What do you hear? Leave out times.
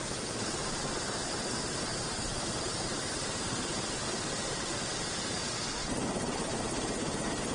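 Helicopter running on the ground: a loud, steady rushing of turbine and rotor, with abrupt shifts in tone a few times.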